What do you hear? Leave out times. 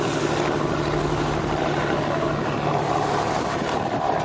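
Boat engines running steadily at sea.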